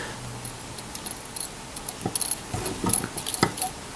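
Mostly quiet room tone with a few faint, scattered clicks and light taps about halfway through: small handling noises of hands, thread and tools at a fly-tying vise.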